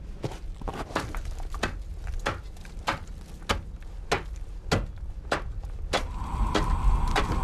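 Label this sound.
clicks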